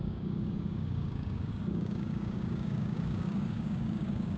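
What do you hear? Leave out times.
Yamaha NMAX V2 scooter's single-cylinder engine running steadily while riding, a new engine in its break-in period, with road noise.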